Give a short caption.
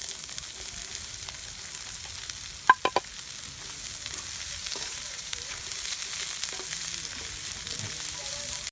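Chopped onions sizzling in hot oil in a black iron kadai while a wooden spatula stirs them, with a steady hiss.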